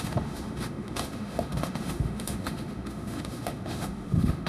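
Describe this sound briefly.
Die-cut cardstock sheet handled and flexed: irregular paper crackles and clicks.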